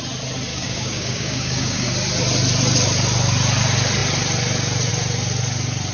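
A motor engine humming steadily, growing louder about halfway through and easing slightly toward the end.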